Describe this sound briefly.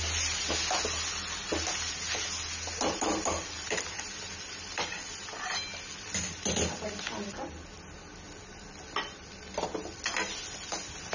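A steel spoon stirs and mashes boiled potato masala in a metal kadhai, with repeated sharp knocks and scrapes of the spoon against the pan. A steady sizzle of the frying tempering lies beneath.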